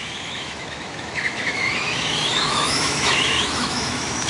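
Electric RC car's motor and drivetrain whining, the pitch rising and falling with the throttle, over tyre hiss on asphalt.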